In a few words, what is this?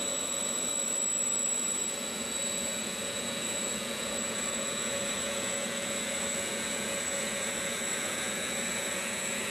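model jet turbine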